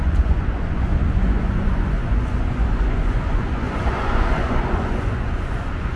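City street traffic: a steady low rumble of passing vehicles, swelling as one goes by about three and a half seconds in.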